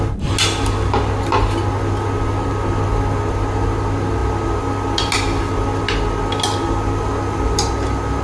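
Metal ladle clinking lightly against a stainless-steel pot several times as whole fish are lowered into boiling curry, over a steady low hum.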